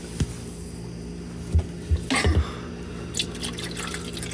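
A drink dribbling from a bottle into a plastic cup, with a few dull knocks of the cup and bottle about two seconds in.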